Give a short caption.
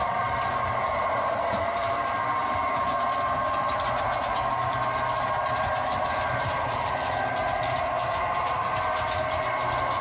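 Model railway trains running on the layout: a steady whine with a low hum that drifts slightly in pitch.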